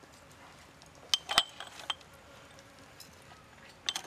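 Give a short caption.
A plastic spoon clicking and clinking against small ceramic cups and a plastic bowl while seasonings are scooped out, in scattered sharp taps.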